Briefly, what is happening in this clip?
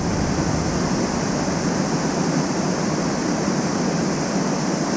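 Steady rush of water from a small waterfall spilling into a stream pool.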